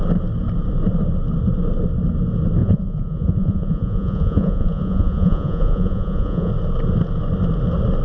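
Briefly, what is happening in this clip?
Eliminator 31 XO Speedster powerboat running at speed, about 68 mph: a loud, steady engine drone mixed with wind rush, holding even throughout.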